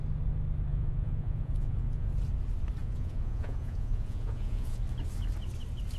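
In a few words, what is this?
rumble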